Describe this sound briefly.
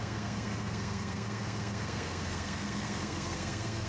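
BNSF GE ES44C4 diesel-electric locomotives passing close at speed: a steady, loud diesel engine drone with a slight pulse, mixed with the rushing noise of wheels on rail.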